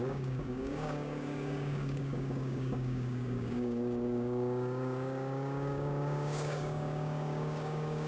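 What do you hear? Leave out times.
Car engine heard from inside the cabin, pulling through the gears under acceleration.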